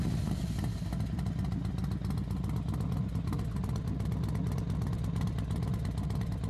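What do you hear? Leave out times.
Triumph Rocket 3R motorcycle's 2.5-litre three-cylinder engine starting.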